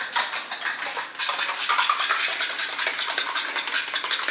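Fast, continuous clatter of kitchenware: a utensil worked rapidly against a bowl or dish, making a dense run of clicks and scrapes.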